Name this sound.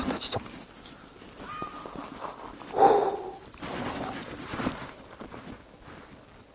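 breathing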